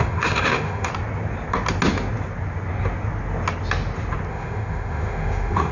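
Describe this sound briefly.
Scattered faint clicks and taps of fingers handling the plastic housing and tab of a ceiling-mounted fire suppression unit, over a low steady room hum.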